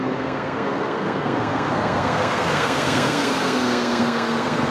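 Porsche 997-generation 911 flat-six engines running hard on a race circuit, a loud, continuous engine and exhaust note from two cars. About three seconds in, the engine note falls.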